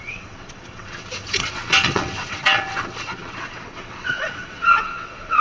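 Bull terrier whimpering. A short rising whine opens, then from about four seconds in come brief high whimpers, roughly two a second. Two sharp knocks fall near the middle.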